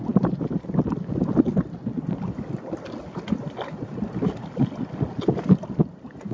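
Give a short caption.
Wind buffeting the microphone in irregular gusts, a choppy low rumble with no steady engine tone.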